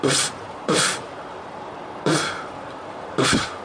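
Beatboxed bass drum made with the mouth: four separate kicks, each a 'b' burst of air forced out through the lips, which keep vibrating briefly so that each kick trails off into a short buzz.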